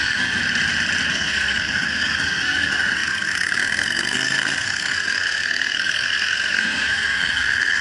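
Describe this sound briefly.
Cruiser motorcycle engines running in slow city traffic.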